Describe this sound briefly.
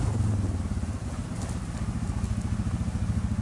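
ATV engines running on a muddy trail, the pitch rising and falling with the throttle, with crackle and clatter from the ride.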